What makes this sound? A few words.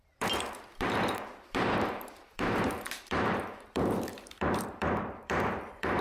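hammer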